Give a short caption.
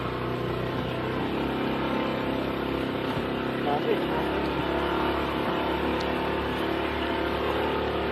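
Vehicle engine running steadily as it travels along a rough dirt track.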